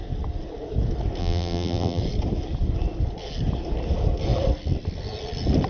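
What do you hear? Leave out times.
Wind buffeting an action camera's microphone while a bicycle is ridden fast over a dirt jump track.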